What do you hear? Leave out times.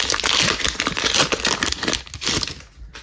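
Pokémon trading-card booster pack's foil wrapper crinkling and tearing as it is opened by hand.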